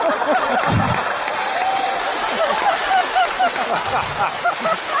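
Studio audience laughing and applauding at a punchline. It is loudest at first and dies down toward the end.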